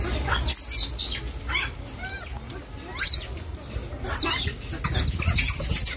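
Rhesus macaques giving short, high-pitched squealing calls about five times, the loudest about half a second in, as they squabble over scattered chickpeas.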